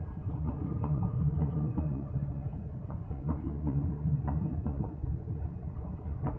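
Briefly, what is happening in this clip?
Passenger train coaches rolling past at close range: a steady low rumble of wheels on rail, with a run of clicks as the wheels cross the rail joints.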